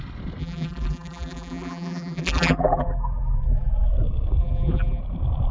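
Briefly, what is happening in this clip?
Water washing and lapping along an inflatable dinghy as it moves across light chop.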